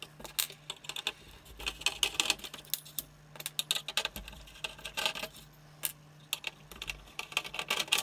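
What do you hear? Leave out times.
Small sharp metallic clicks, ticks and clinks of a screwdriver working the screws out of a DVR circuit board mounted in a sheet-steel case, preceded by hands unplugging cable connectors from the board.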